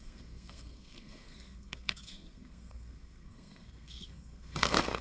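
A fork scraping and tapping on a paper plate while scooping scrambled eggs, a scatter of small light clicks. About five seconds in comes a short, louder rustle.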